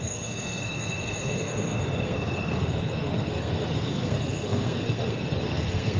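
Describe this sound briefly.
Model freight train rolling past on a curve: a steady rumble of the cars' wheels on the track, with thin high-pitched wheel squeals coming and going.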